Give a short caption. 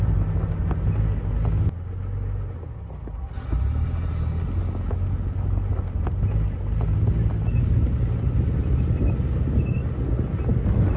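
Jeep Wrangler LJ driving on a dirt forest road: a steady low rumble of engine, tyres and wind, changing abruptly at edits.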